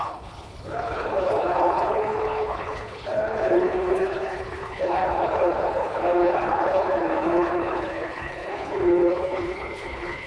Fanshucuo, Shuilin Township - The sound of the small village radio
The sound of the small village radio, Fish Cargo Market Radio
Zoom H2n MS +XY
Shuilin Township, 雲151鄉道, January 2017